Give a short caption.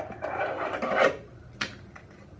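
Tech Deck fingerboard wheels rolling and scraping over a plastic ramp and tile floor in two short runs, with a sharp clack of the board against a hard surface between them. These are 3 flip attempts off the ramp that are not landing.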